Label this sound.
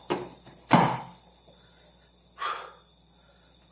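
exercise breathing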